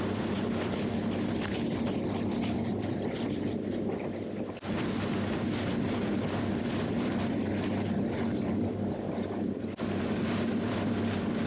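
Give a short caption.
Outboard motor of a bass boat running steadily at cruising speed, about 30 mph, with wind and water rushing past the hull.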